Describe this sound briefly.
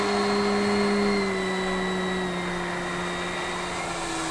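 Electric motor and propeller of an E-flite Carbon-Z Cessna 150 Aerobat RC plane in flight, a steady humming buzz.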